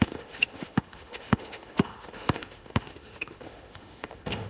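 Basketball dribbled on an outdoor court surface, bouncing about twice a second, with a short noisy burst near the end.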